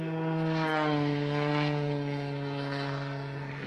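Piston engine and propeller of a single aerobatic plane droning overhead as it pulls through a tight loop, the pitch dropping about a second in.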